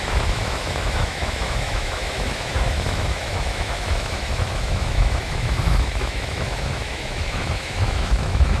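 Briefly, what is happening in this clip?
Wind buffeting the microphone in uneven gusts, over a steady rushing hiss.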